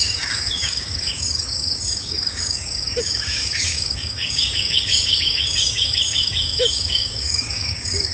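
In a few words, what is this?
insects and birds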